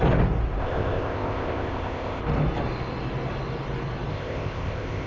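SkyTrain car's sliding doors opening with a short, loud rush about half a second in, over the steady low hum of the train and station.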